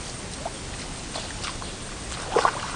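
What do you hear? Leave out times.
Outdoor ambience of small birds chirping in short repeated calls over a steady hiss.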